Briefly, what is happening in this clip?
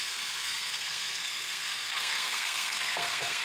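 Bacon and sliced potatoes frying in a cast-iron pan.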